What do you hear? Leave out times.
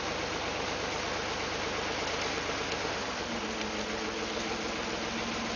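Truck engine running steadily, its revs rising and falling several times as it drives the hydraulic crane lifting a basket of carp out of the pond.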